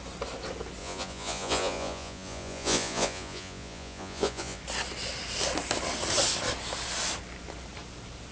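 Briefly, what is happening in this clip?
Handling noise from an E-Flite PT-17 foam model biplane: rustling, scraping and scattered small clicks as its lower wing and wires are worked into place and the model is lifted and turned over.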